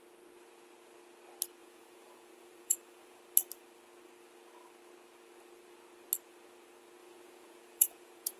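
Computer mouse buttons clicking: seven short, sharp clicks spread out, one pair in quick succession, against near silence.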